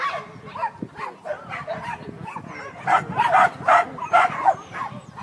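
A dog barking in short, repeated barks, scattered at first and then a quick, loud run of about three barks a second from roughly two and a half to four and a half seconds in.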